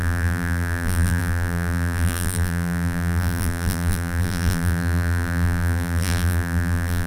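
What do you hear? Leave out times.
Small metallic clicks and jingles from a ratchet and socket being handled and worked under the bonnet, coming irregularly over a steady low background hum.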